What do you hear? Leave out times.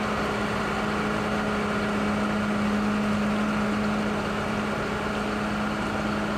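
John Deere tractor's diesel engine running at a steady speed while the tractor manoeuvres and reverses with a hedge cutter mounted, giving a constant drone.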